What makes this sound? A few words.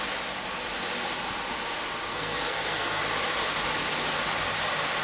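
vehicle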